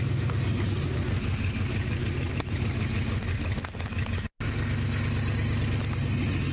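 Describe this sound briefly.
2002 Chevrolet Silverado's 6.0-litre V8 running with no exhaust system fitted, so the engine is heard unmuffled and loud.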